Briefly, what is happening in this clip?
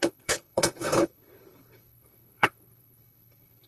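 Sharp metallic clicks and taps from handling a slow cooker's stainless-steel base plate.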